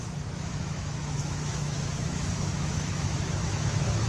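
Steady low rumble of background noise, slowly growing louder, with a faint high hiss above it.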